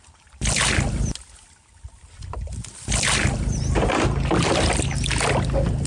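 Water splashing and sloshing as a bamboo raft is poled through the shallows to the shore: a short burst about half a second in, then a longer stretch of splashing from about two and a half seconds in that cuts off suddenly at the end.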